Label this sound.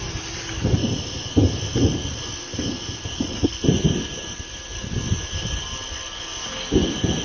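rumble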